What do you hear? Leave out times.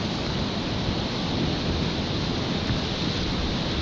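Whitewater river rapids rushing and churning, a loud steady roar of water.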